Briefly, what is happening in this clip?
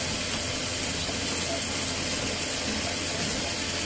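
3D printer running mid-print: a steady whirring hiss of its cooling fans with a low hum underneath.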